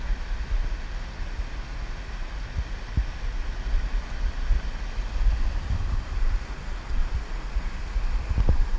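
Stream water rushing down a small cascade between boulders, a steady hiss, with wind buffeting the microphone and a few light knocks.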